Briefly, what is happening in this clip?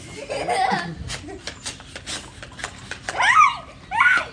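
A girl laughing and squealing.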